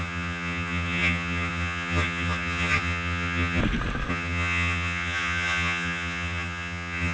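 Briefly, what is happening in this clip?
French military jeep driving along a lane: steady engine and road noise, with a few sharp knocks.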